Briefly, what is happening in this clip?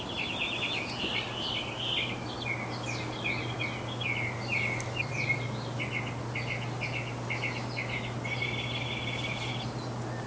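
Backyard songbirds chirping and singing: scattered short chirps and slurred notes.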